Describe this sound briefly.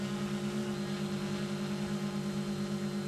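Quadcopter's electric motors and propellers running with a steady, loud drone: several close pitches stacked together that waver up and down slightly now and then as the motors adjust speed.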